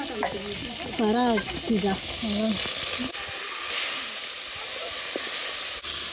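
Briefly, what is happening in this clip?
Wooden spoon stirring and scooping wet chopped greens in a steel basin, over a steady sizzling hiss.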